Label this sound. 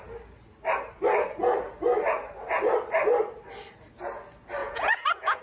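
dog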